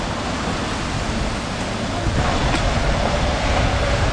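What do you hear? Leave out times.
City street traffic heard from a moving bicycle: a steady rush of road noise.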